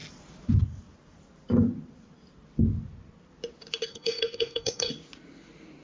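Three dull knocks about a second apart as things are set down on a bench, then a quick run of light clinks with a short ring, like hard items tapping a glass jar.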